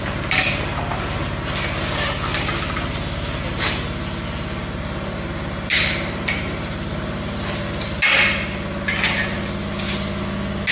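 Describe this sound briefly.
Scattered sharp knocks and clicks from work on a ladder, handling a long white plastic cable conduit against the wall, over a steady low hum.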